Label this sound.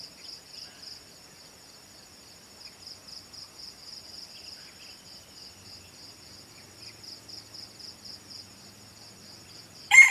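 rooster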